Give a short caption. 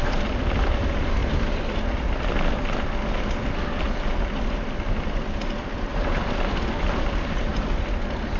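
Bicycle rolling over a herringbone brick-paved street: a steady low rumble of tyres and frame vibration on the bricks, with wind buffeting the microphone.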